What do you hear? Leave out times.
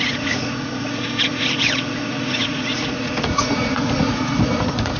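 Hand work on the bolt holes of a wooden skateboard deck: scattered clicks and knocks with a few short squeaks, as the holes are reamed out so the bolts will slide through. A steady low hum sits underneath.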